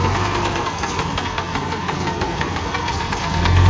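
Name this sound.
dump truck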